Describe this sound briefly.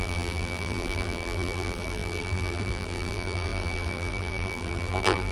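Steady low machinery hum aboard the steamship Neuchâtel.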